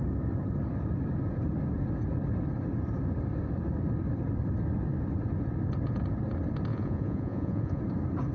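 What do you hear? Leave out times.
Jet airliner cabin noise in flight: the turbofan engines and rushing air make a loud, steady low rumble, with a faint steady whine above it.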